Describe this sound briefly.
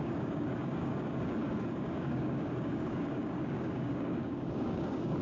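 Steady cabin noise of a Boeing 737-700 in flight: its CFM56-7B jet engines and the rushing air, heard inside the cabin as an even, low rumble with no distinct tones.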